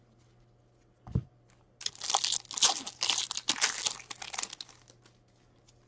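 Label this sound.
card pack wrapper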